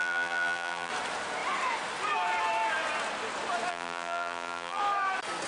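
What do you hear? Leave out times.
Indistinct voices of spectators talking and calling out, with no clear words.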